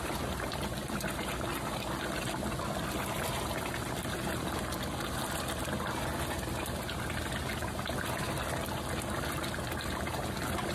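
Thick brown sauce with beef chunks simmering in a frying pan, a steady bubbling and popping with fine crackles, with a slotted spoon stirring through it now and then. The sauce is reducing and thickening, and the bubbles sound thick.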